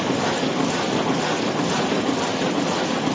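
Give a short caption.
1998 Bobst 102 BMA hot foil stamping press running.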